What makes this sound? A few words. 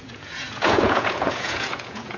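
shovel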